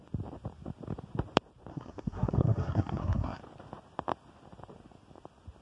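Handling noise from a hand-held recording device: scattered clicks and rustles, with a louder muffled rumble in the middle and a couple more clicks a second later.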